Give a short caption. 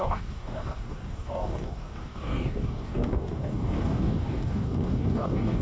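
Wind buffeting the microphone over water slapping against a small boat's hull, a steady low rumble, with a few short voice exclamations.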